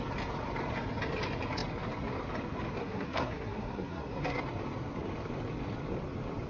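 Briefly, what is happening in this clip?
Steady low rumble of a moving vehicle, with a few scattered knocks and rattles.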